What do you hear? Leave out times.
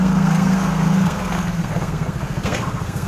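Motorcycle engine running as the bike rides along, its sound dipping and picking up again several times.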